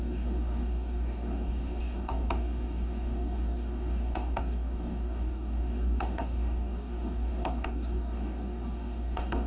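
Buttons on a trail camera clicked to step through its pictures: five quick double clicks, press and release, about every two seconds, over a steady low hum.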